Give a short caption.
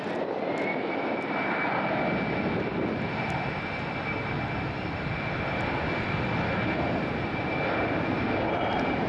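Air France Airbus A319's twin CFM56 turbofan engines at takeoff thrust during the takeoff roll.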